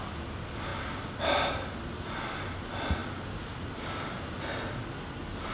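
A man breathing hard, faint, heavy breaths about once a second with the strongest about a second in: catching his breath after a hard workout.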